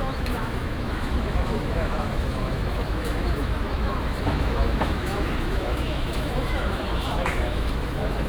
Houlong Station, 苗栗縣後龍鎮 - walking in the Station
walking in the Station